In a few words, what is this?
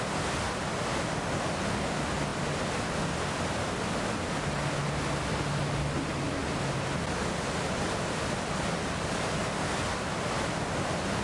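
flood water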